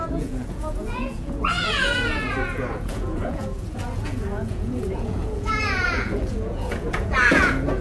baltic sea, night ferry, duty free shop
recorded on night ferry trelleborg - travemuende, august 10 to 11, 2008.